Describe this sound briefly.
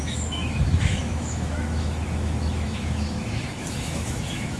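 Outdoor ambience: scattered bird chirps over a low, steady hum.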